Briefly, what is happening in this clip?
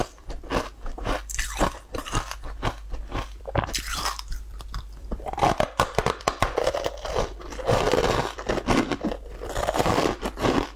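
Close, crisp crunching and chewing of frozen ice balls coated in green powder, bitten and chewed in quick, continuous crunches.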